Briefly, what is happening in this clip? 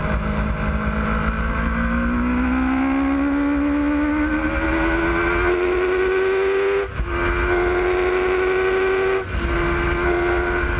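Sport motorcycle engine heard from onboard at race pace, with wind rumble on the microphone.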